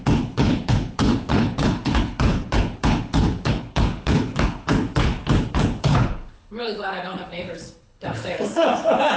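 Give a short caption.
Shoes tapping on a hardwood floor as several dancers practise tap triplets, three quick taps to each beat, in a fast even rhythm.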